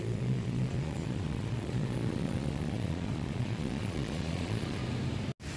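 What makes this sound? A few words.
vehicle engine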